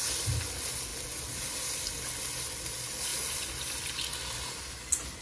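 Water poured from a glass over a spoon into a hot stainless-steel wok of chicken and potatoes: a steady pour, with a soft bump about half a second in.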